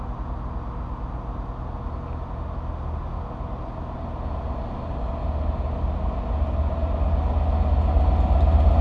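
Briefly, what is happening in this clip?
Class 67 diesel locomotive with its EMD two-stroke V12 approaching and passing through a station.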